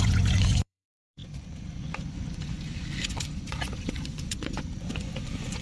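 Many soft, irregular ticks and patters from live freshwater shrimp flicking in a heap among snails in a container, over a faint low rumble. The sound drops out briefly about a second in.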